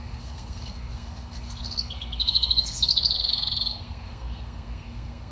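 A small songbird sings one short, rapid trilled phrase lasting about two seconds, a little under halfway through, over a steady low background rumble.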